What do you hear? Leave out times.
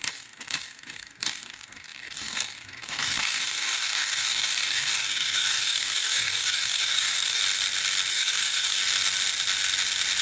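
Two battery-powered TrackMaster toy train engines straining against each other in a tug of war: their motors and gears hum while the wheels slip and clack on the plastic track in irregular sharp clicks.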